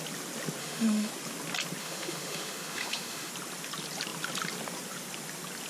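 Green plastic gold pan being dipped and swirled in a tub of water, with light sloshing and small splashes, as sluice cleanup concentrates are panned down. A short low hum about a second in is the loudest sound.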